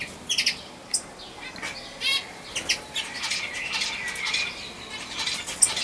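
Common starling calling: a few sharp clicks, a short fast rattle a little past two seconds in, then a dense run of chattering, whistled notes through the second half, with a loud click near the end.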